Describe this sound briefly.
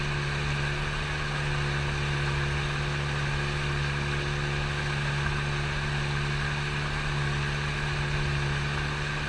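A small boat motor running steadily with an even hum at one unchanging pitch.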